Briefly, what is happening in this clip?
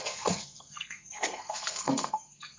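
Water splashing and dripping as it is emptied out of a grey koi-pond pump's housing and outlet, with a few sharp knocks from the plastic pump being handled and set down on a wet concrete ledge.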